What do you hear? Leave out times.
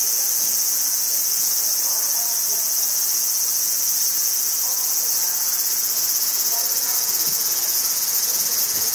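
Steady, unbroken, high-pitched chorus of summer cicadas, with faint distant human voices underneath.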